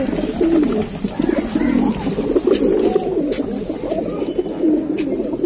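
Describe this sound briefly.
A flock of domestic pigeons cooing together in a crowded loft, many overlapping low coos forming a continuous chorus.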